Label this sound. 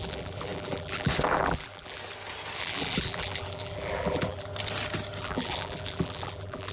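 plastic bag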